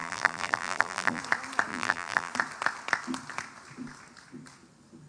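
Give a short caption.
Audience applauding.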